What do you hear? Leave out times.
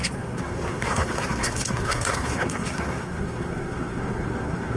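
Dogs moving about on gravel.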